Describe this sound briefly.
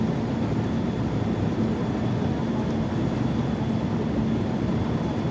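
A JR West 223 series electric multiple unit running, heard from inside the front cab: a steady rumble of wheels on rail and running gear.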